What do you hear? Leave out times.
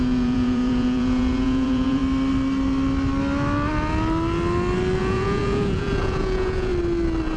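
Yamaha YZF-R6's inline-four engine at highway cruise, heard from the saddle, holding steady revs.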